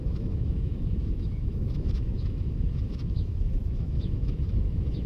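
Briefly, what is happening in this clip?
Wind rushing over the microphone of a bicycle-mounted camera while riding, a steady low rumble, with faint short high sounds scattered through it.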